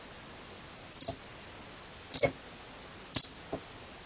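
Computer mouse button clicking three times about a second apart, each a short press-and-release click, with a fainter tick near the end.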